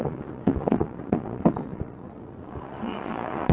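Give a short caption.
Fireworks display.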